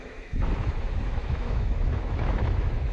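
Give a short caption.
Heavy wind rumble on a camera microphone riding down a dirt mountain-bike trail at speed.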